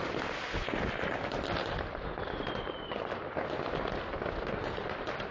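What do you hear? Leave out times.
Many fireworks and firecrackers going off without a break: a dense, continuous crackle of bangs, with a few brief whistles.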